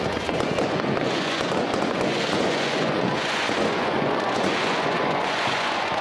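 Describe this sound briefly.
Fireworks display: aerial shells bursting in quick succession with continuous crackling and many small pops.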